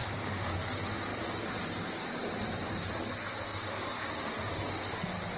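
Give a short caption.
Steady rushing noise of sea water, with a low rumble underneath.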